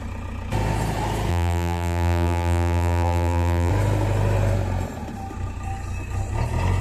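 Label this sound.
backhoe loader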